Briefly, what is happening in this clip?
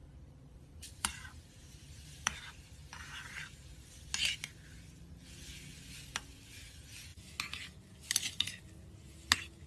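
A utensil stirring foam beads into slime in a glass bowl, making irregular crackles, squishes and clicks against the glass.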